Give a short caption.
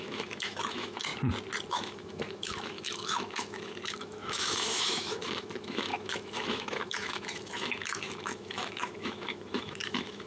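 Close-miked chewing of a vegan hash brown omelette: wet mouth clicks and smacks at an irregular pace.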